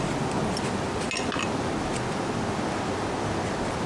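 Hand-stitching leather with tarred hemp thread and a needle: quiet handling over a steady hiss, with a quick run of three or four small clicks about one and a half seconds in and one faint click near the end.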